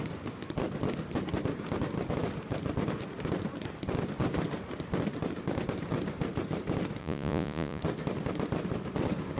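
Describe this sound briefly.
Fireworks display: a dense, unbroken barrage of aerial firework bangs, the bursts overlapping one another with no pause.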